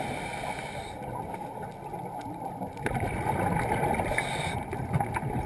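Scuba diver's regulator breathing underwater, heard through a GoPro housing: a steady muffled rumble with bubbling exhalations that come and go, louder at the start, again from about three seconds in to nearly five, and at the very end.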